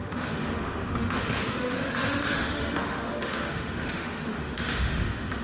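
Ice hockey play: skate blades scraping the ice and sticks and puck clacking, several sharp strokes about a second apart over steady rink noise.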